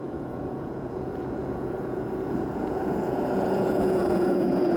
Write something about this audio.
Soundscapes > Urban
voice 8 18-11-2025 tram
Rattikka, Tram, TramInTampere